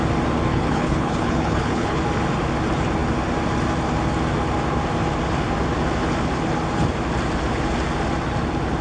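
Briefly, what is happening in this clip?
Steady drone of a boat's engine heard from on board, a constant hum over a rush of water and wind noise, with no change in pace.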